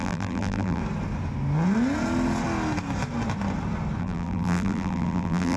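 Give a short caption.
Drag-race car engines running loud, with repeated quick throttle blips.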